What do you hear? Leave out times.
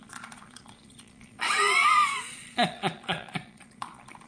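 Water draining out of a 1978 Honda CB550 engine's oil drain into a pan, dripping and trickling.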